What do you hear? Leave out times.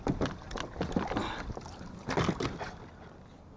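Kayak paddle strokes in the water: irregular splashes and drips as the blades dip and lift.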